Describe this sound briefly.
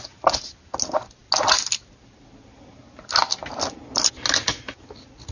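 Paper pharmacy label being peeled and torn off a small plastic jar by hand: short bursts of crackling, tearing rustles.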